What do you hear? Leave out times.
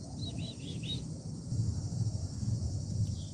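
Steady high-pitched insect chorus.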